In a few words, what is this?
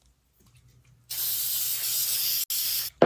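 spray can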